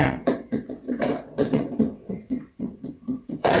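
Small plastic bottles and their clear plastic packaging being handled: a run of irregular light clicks, taps and crinkles.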